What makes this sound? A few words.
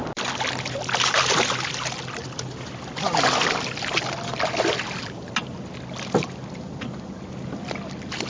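fish splashing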